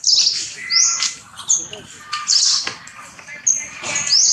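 Small birds chirping: short, high, sweeping chirps about once a second, with fainter lower calls between.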